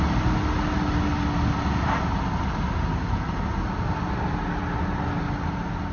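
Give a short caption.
2016 Audi S6's twin-turbo V8 heard from inside the cabin.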